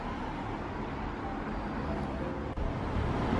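City street traffic noise: a steady road rumble of passing cars, a little louder after a sudden cut about two and a half seconds in.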